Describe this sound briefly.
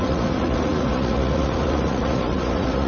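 Steady background hiss with a faint low hum, and no distinct events: room tone.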